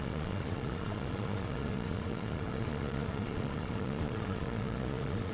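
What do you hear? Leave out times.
Wirtgen W1200F cold asphalt milling machine running at work, its diesel engine and cutting drum making a loud, steady drone as it grinds up the old road surface, with a steady whine over it.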